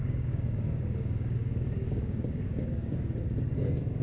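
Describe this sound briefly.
Motorcycle engine heard from on the bike, running at low speed in traffic.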